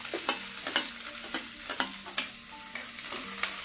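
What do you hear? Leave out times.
Finely chopped onion frying in hot oil with spices, sizzling steadily.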